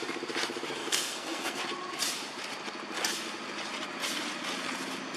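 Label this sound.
brush cutter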